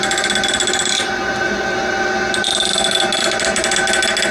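Rapid, high-pitched ratcheting clicks of a comb's teeth being strummed, a sound said to make cats gag. The clicking stops about a second in and starts again a second and a half later.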